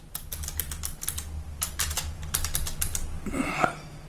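Typing on a computer keyboard as a single word is entered: a quick run of key clicks lasting about three seconds.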